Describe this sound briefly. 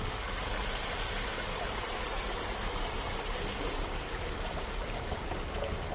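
Water pouring in a steady stream into a stainless-steel bowl of idli rice, filling it to soak the rice.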